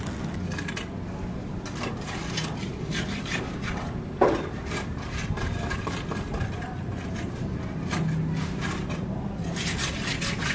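Construction work on a building site: repeated scraping and rubbing of hand tools, busier near the end, with one sharp knock about four and a half seconds in.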